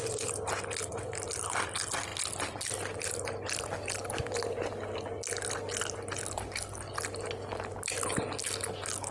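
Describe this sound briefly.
Close-miked chewing and mouth sounds of someone eating rice mixed with fish curry by hand, with frequent short wet clicks and smacks. A steady low hum runs underneath.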